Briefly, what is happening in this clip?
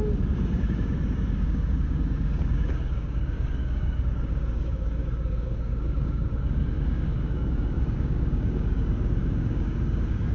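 2019 Harley-Davidson Low Rider's Milwaukee-Eight 107 V-twin running at low speed, a steady loud rumble as the bike rolls slowly into a lot.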